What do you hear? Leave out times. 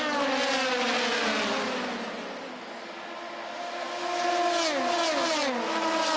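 A pack of endurance racing cars, prototypes and GT cars, accelerating hard at a race start, many engines overlapping with their notes rising and falling as they pass.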